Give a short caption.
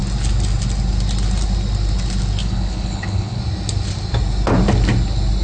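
Whole wheat grains being washed by hand in a plant-pot saucer: tap water running onto the grains, and fingers stirring and rubbing the wet grains, with small splashes and many small crackling clicks.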